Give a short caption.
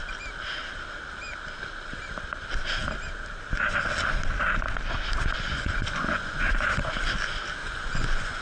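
Shallow, stony river rushing steadily.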